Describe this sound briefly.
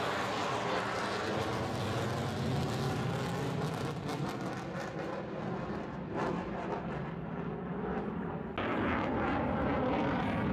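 Jet aircraft flying overhead.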